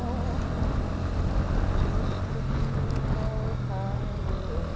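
Motorcycle engine running steadily at cruising speed, with wind rumbling over the microphone as the bike rides along.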